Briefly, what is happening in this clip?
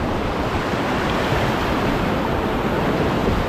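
River whitewater rushing over rocks close around a kayak running a rapid, with low buffeting on the microphone.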